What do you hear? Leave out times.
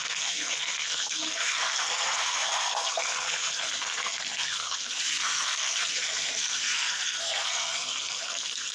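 Water running from a tap into a sink, splashing and trickling unevenly.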